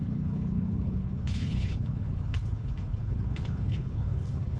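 A motor vehicle's engine running steadily with a low rumble, with a short hiss about one and a half seconds in and a few light clicks after it.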